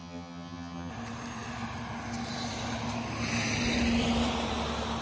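A motor vehicle passing by, its engine noise swelling to its loudest about four seconds in and then easing off, over a steady low hum.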